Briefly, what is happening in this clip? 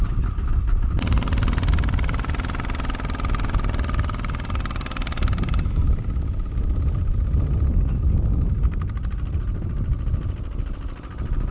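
A Kubota two-wheel walking tractor's single-cylinder diesel engine running steadily under load as it tows a trailer loaded with sacks of rice.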